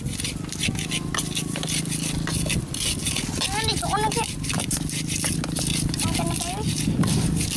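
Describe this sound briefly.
Spices being ground smooth with a pestle (ulekan) in a cobek mortar: a rapid, irregular run of knocks and scrapes.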